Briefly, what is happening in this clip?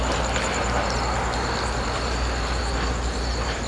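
Masala-coated whole fish shallow-frying in oil in a pan, giving a soft, steady sizzle. A cricket chirps faintly and steadily in the background.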